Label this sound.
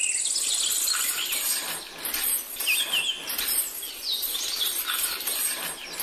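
birds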